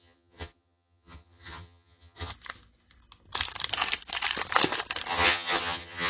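A few light clicks of cards being handled. Then, from about three seconds in, the crinkling and tearing of a 1987 Fleer baseball card pack's wax-paper wrapper as it is ripped open and the cards are pulled out.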